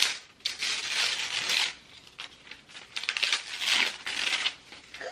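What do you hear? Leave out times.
Gift wrapping paper being torn and crumpled off a box by a small child's hands: a run of irregular rips and rustles.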